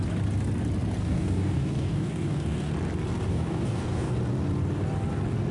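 Motorcycle engines rumbling steadily as several touring and cruiser bikes ride slowly past.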